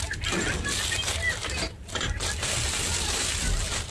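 Clear plastic packaging bags crinkling and rustling as they are handled, with a dense, louder stretch of crackling from about halfway in.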